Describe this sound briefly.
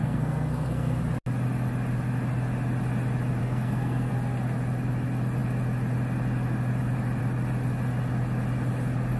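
A heavy truck engine running steadily at one constant speed, giving a loud, even, low drone.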